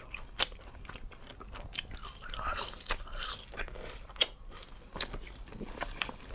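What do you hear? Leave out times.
Biting and chewing latiao, spicy Chinese gluten-strip snacks: a dense, irregular run of sharp crunchy snaps and clicks.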